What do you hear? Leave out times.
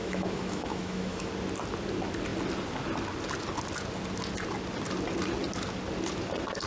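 Kai Ken dog gnawing and chewing a Purina Dentalife dental chew stick with its side teeth.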